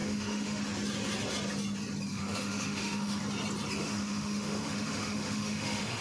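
Ashok Leyland truck's diesel engine heard from inside the cab while driving at speed: a steady loud drone with road noise, easing a little just before the end.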